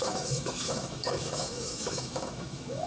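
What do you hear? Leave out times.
Steel spoon stirring and scraping semolina as it roasts in hot ghee in a steel pot, with frequent sharp clinks of the spoon against the pot over a soft sizzle.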